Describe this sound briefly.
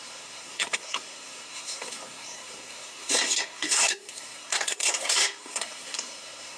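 Ears of corn knocking and clinking against an aluminium cooking pot as they are set in.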